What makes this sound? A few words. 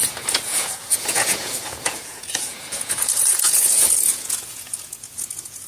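plastic packaging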